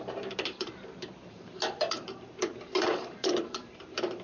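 A 13 mm spanner tightening a nut: irregular groups of sharp metal clicks, some in quick ratchet-like runs, as the spanner is worked round the nut.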